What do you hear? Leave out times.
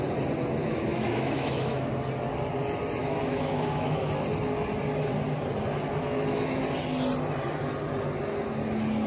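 Several dirt-track modified race car engines running together around the oval, their sound swelling and fading as the cars pass by.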